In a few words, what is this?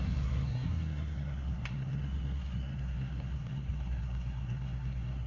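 motorcycle engine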